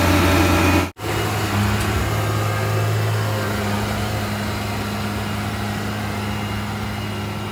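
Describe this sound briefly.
Kubota Harvest King DC-68G combine harvester's 68 hp diesel engine running under load as the machine travels.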